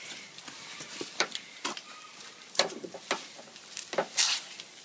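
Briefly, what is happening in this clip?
Metal tyre snow chain (NETGEAR GIRARE GN15) being handled and pulled into place around a car tyre: irregular clinks and jangles of the chain links, with a few longer scraping rustles.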